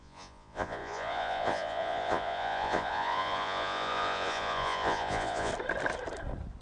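Team Associated RC10B4.2 electric RC buggy's motor and drivetrain whining as it pulls away about half a second in, the pitch rising as it speeds up and falling again as it slows, fading out near the end. Scattered sharp clicks and knocks sound over the whine.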